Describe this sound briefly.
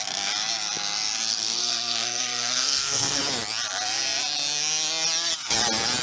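Several small motorcycles racing around a dirt track, their engines revving up and down, several at once with rising and falling pitch.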